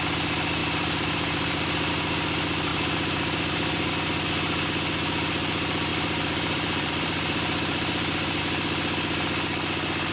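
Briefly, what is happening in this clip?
Sawmill band saw running steadily as its blade rips lengthwise through a pine log: a continuous, unbroken machine hum with the noise of the cut over it.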